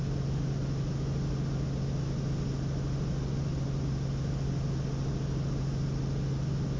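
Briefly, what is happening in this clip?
Helicopter in flight heard from inside the cabin: a loud, steady drone of engine and rotors with a strong low hum.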